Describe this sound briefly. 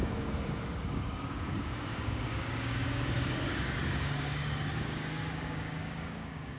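Fire engine's diesel engine running close by.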